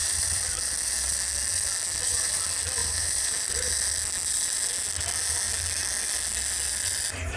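Wire-feed welder running a continuous bead on a steel box-section seam: a steady crackling sizzle with a low hum underneath, cutting off shortly before the end.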